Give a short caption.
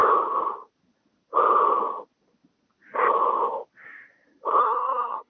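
A man's deep, audible breaths, paced while holding a stretch: a faint breath.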